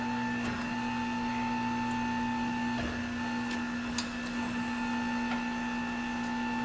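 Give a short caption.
Hunter Revolution tire changer running its automatic demount: a steady electric drive hum with a higher whine as the wheel turns and the tool works the bead off the rim, with a couple of light clicks.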